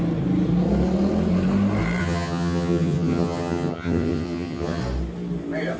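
A motor vehicle engine revving loudly, its pitch rising and falling several times.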